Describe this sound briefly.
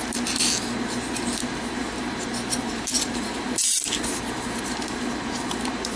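Small clicks and rattles of a hard-plastic transforming toy's parts being handled and shifted.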